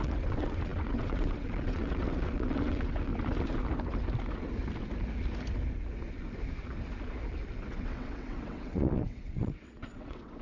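Mountain bike rolling fast down a dirt trail, picked up by a handlebar-mounted action camera: wind rushing over the microphone, tyre noise on the dirt, and constant small rattles from the chain and bike over the bumps. Near the end come a couple of louder jolts.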